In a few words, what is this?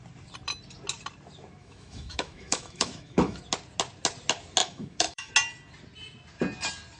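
metal clink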